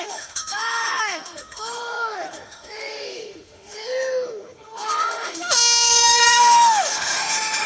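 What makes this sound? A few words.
start horn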